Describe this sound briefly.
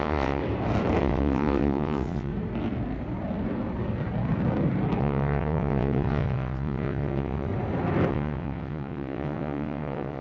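An aircraft flying overhead: a loud, continuous rushing engine noise with a deep rumble that swells and eases several times as it passes.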